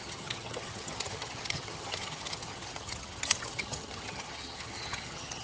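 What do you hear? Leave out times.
Small wood campfire crackling, with scattered sharp snaps and pops at irregular intervals.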